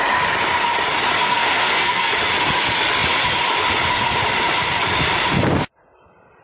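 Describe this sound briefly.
Double-deck electric regional train passing along a station platform.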